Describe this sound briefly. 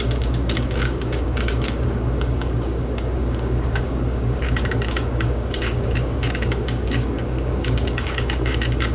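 Rapid light clicks and taps of hard plastic being handled: the opened case and projector assembly of a radio-controlled projection clock worked by hand. They come in two bursts.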